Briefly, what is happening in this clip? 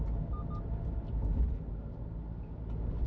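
Steady engine drone and tyre and road noise heard from inside the cab of a 1-ton box truck cruising at expressway speed.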